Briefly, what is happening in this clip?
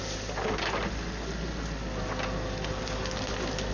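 Mini excavator running steadily as its arm swings the bucket over to a beaver dam, with the hiss of water spilling through the dam.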